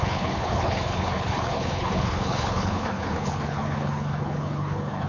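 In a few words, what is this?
machine hum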